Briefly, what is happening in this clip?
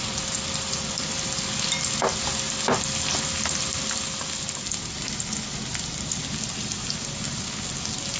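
Daechang (beef large intestine) with mushrooms and onion frying on a tabletop grill plate: a steady, fine-crackling sizzle of the meat cooking in its rendered fat.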